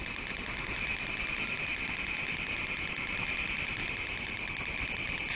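A faint, rapid pulsing high buzz, about seven pulses a second, over a low rumble of wind on the microphone.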